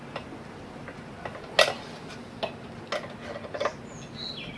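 Scattered light clicks and taps of a screwdriver and hands on the plastic housing of a Kenwood Chef mixer as its motor cover is screwed down, with one sharper click a little under two seconds in.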